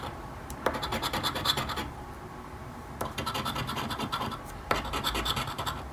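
Scratch-off lottery ticket being scraped with a round token: quick runs of short scraping strokes across the coating, broken by brief pauses.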